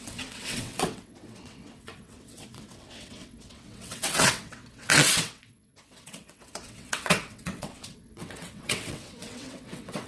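Cardboard and paper packing being handled and pulled out of a shipping box: scattered rustles and scrapes, with two loud rustles about four and five seconds in.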